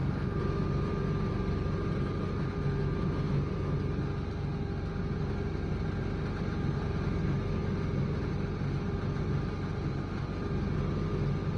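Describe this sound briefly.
Universal U650 tractor's four-cylinder diesel engine running steadily under load, pulling a reversible plough through the soil.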